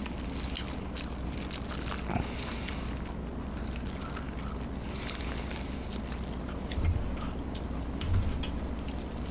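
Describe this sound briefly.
Close-up mouth sounds of a person biting and chewing fried chicken.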